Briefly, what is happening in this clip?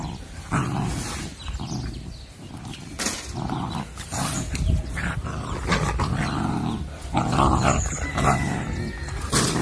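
Puppies growling at each other as they play-fight, in many short, irregular bursts.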